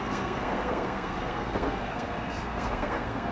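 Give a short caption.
Running sound inside the JR East E127-100 series electric car KuMoHa E127-105, which has a GTO-thyristor VVVF inverter, travelling between stations. A steady wheel-and-rail rumble with occasional clicks.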